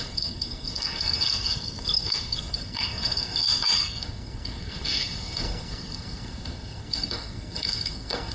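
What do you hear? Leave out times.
Irregular light metallic clinks and rattles from a Suzuki GS550 engine's cylinder head and loose engine parts being handled as the head is worked free.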